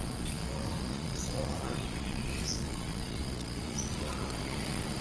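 A pan of red agar-agar syrup simmering on the stove: a faint steady hiss with a few small, high pops from bubbles breaking.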